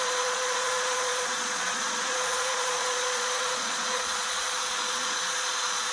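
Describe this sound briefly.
Desktop CNC router spindle running steadily as its 1/4-inch V-bit engraves lettering into aluminium sheet. It makes an even whine over a constant hiss.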